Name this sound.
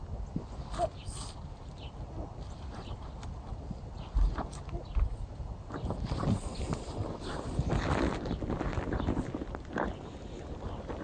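snow crunching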